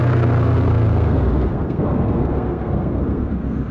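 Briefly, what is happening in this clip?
Motorcycle engine accelerating through the gears, its pitch rising and dropping with each shift.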